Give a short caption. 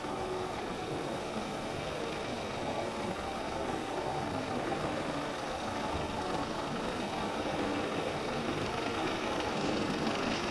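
Class 31 diesel locomotive with its English Electric engine running as it hauls a train of MGR coal hopper wagons slowly toward and past, growing steadily louder as it draws near.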